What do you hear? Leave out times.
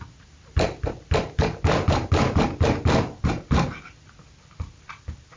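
Hands patting and pressing clear grip tape down onto a wooden skateboard deck: scattered light taps.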